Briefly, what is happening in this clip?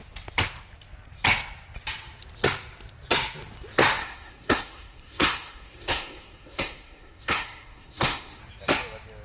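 Steady, even chopping.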